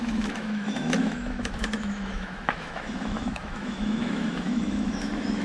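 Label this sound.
mobility scooter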